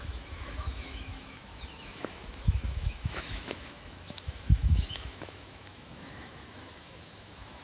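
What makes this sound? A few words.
wind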